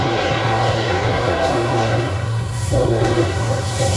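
Air horn of a BNSF diesel freight locomotive sounding a multi-note chord as the train approaches. One blast breaks off about two seconds in and a shorter one follows about a second later. The locomotive's diesel engine rumbles steadily underneath.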